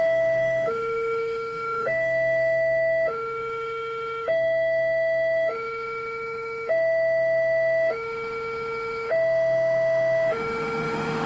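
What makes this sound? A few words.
level crossing alarm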